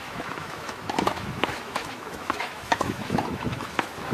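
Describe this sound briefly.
Tennis rally on a clay court: rackets striking the ball back and forth in sharp separate hits, with footsteps moving on the clay between them.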